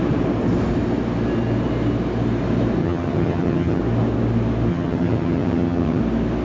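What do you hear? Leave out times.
Seibu 20000 series electric train coming into a station platform and standing there, a steady mix of running noise and electrical hum from the train's equipment.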